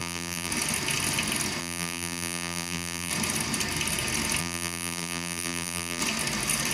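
Small balls in a volcano lamp's water tank tapping on the tank's base as they are pushed up and sink back, a faint, steady patter of many small clicks.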